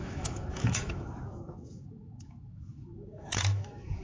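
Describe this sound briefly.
Asahi Pentax 35 mm film SLR being worked by hand with its back open.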